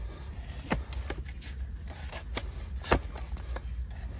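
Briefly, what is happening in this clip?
A hoof knife paring a donkey's overgrown hoof against a wooden block.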